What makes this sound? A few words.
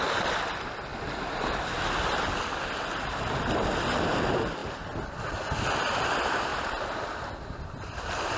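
ocean waves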